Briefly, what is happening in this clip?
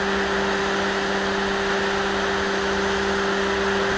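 A steady machine hum.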